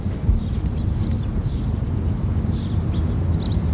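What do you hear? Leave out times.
Outdoor background in a garden.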